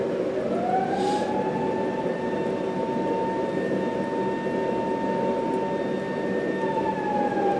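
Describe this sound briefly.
Fire siren sounding one slow cycle.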